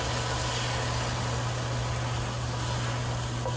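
Sautéed pears in a hot frying pan still sizzling as a steady hiss that slowly fades while they are slid out onto a plate, with one light click near the end.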